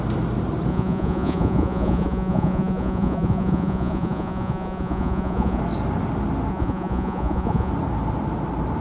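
Steady road traffic and vehicle engine rumble, with a few faint short high chirps. A thin steady whine joins about halfway through.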